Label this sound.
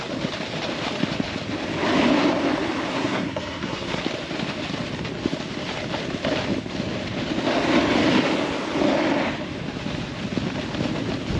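skiing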